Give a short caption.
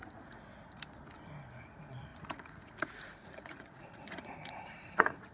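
Scattered light clicks and knocks, about seven of them at uneven intervals.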